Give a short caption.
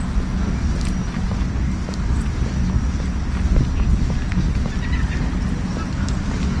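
Footsteps of a person walking on a paved path, under a steady low rumble of wind on the microphone.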